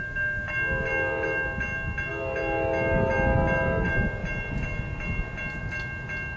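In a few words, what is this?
train horn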